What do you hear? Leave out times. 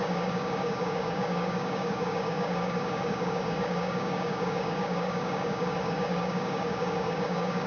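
Steady hum: a few fixed tones over an even hiss.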